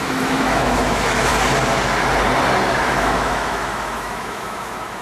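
A vehicle passing close by, heard from inside a pedestrian underpass: a deep rumble with a faint engine-like hum that swells over about a second, holds for a couple of seconds, then fades away.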